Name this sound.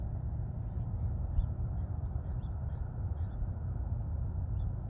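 bird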